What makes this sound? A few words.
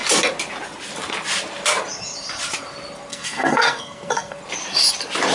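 knocks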